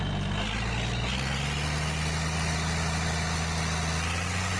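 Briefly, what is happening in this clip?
International Harvester 1420 combine's straight-piped diesel engine with an aftermarket turbo, running steadily.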